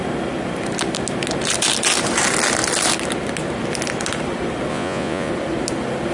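Clear plastic bags of fashion jewelry crinkling as they are handled, in scattered short crackles, over a steady low hum.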